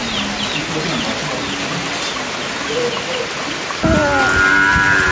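Light rain falling steadily, with a few short bird chirps. About three and a half seconds in, a louder held pitched sound sets in suddenly over the rain.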